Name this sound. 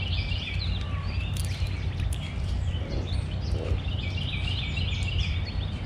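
bird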